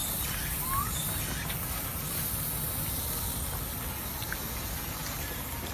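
Steady outdoor background hiss with a low rumble, and one short rising squeak about half a second in.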